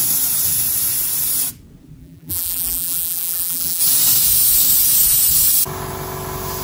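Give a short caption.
Gravity-feed airbrush spraying paint.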